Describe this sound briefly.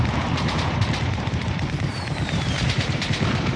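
Sustained automatic gunfire: long, nearly unbroken bursts of machine-gun fire with brief pauses.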